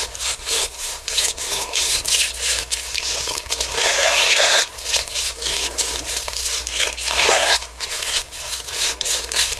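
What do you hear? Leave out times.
A knife sawing through a large roast joint with a crisp, crackling crust, in repeated scraping strokes.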